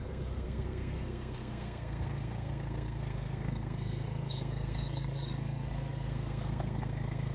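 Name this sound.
engine hum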